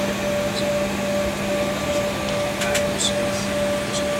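Airliner cabin noise on the ground before departure: a steady hum with a low drone and a higher steady tone over an even rush, and a few faint light clicks.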